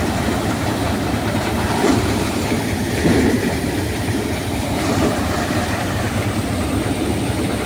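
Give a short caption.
Tractor-driven Panesar six-fan paddy thresher running while rice is fed through it: a steady drone from the tractor engine and the spinning threshing drum and fans, with straw blown out of the chute.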